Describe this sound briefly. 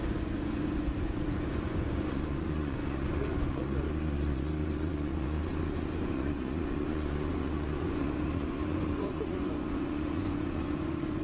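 Bus engine heard from inside the cabin, running under load as the bus drives through a river ford.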